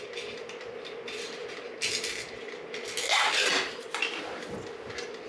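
Metal lid being unscrewed from a glass jar of almond butter and set down on a granite countertop, with a spoon clinking; the loudest clatter comes a little past halfway. A faint steady hum runs underneath.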